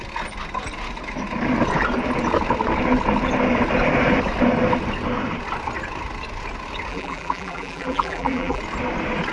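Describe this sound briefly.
YT Jeffsy mountain bike rolling slowly down a rough rock slab.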